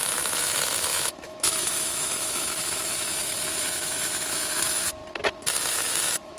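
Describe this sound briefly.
MIG welding arc running a series of short welds on air boxes.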